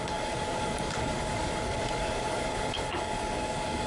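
Several light metallic clicks and taps from hands working the rotary table's handles and the lathe-style chuck on a mini mill, two of them close together near the end, over a steady machine hum.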